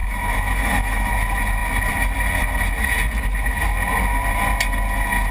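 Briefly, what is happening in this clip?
Side-by-side UTV engine running hard at speed over a dirt trail, with heavy wind rumble on the hood-mounted camera. Steady and loud throughout, with no let-up.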